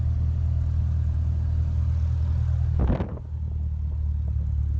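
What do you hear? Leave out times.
Cessna 182's piston engine and propeller running at low taxi power, a steady drone heard inside the cabin.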